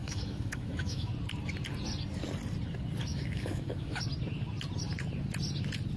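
Close-up eating sounds: chewing and crunching of crispy fried pork ribs and fresh vegetables, with irregular sharp clicks and crackles from the mouth.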